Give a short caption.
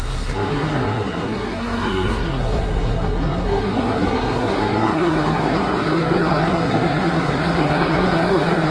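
Tractor diesel engine, a Case IH 1455, running steadily at working speed, heard from inside the cab.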